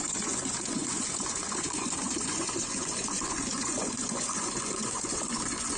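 Fountain water splashing steadily into its stone basin.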